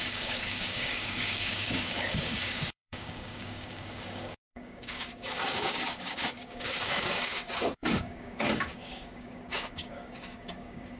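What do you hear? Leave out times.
Potatoes frying in a non-stick pan, a steady sizzle with a few clicks of a spatula against the pan.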